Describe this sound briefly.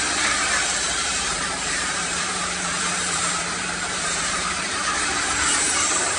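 Steady mechanical noise of a steel fabrication workshop: machinery running under a continuous hiss.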